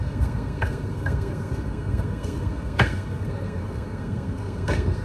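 A kitchen knife knocking a few times on a cutting board as scallops are cut smaller, the sharpest knock about three seconds in, over a steady low hum.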